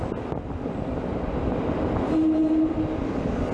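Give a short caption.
Tokyo Metro subway train running through a tunnel: a rumble of wheels on rails.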